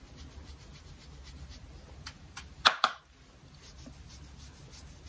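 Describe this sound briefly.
Bristles of a large round makeup brush rubbing powder bronzer along the cheekbone in faint, quick strokes.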